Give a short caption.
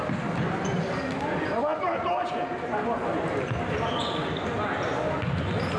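Futsal ball being kicked and bouncing on a wooden sports-hall floor, a scatter of short knocks echoing around a large hall, with voices calling out now and then.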